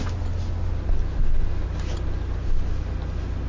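Steady low rumble of an idling semi-truck heard inside the cab, with a few light clicks near the start.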